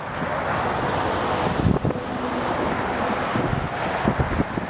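Strong wind buffeting the microphone in gusts, with road traffic going by.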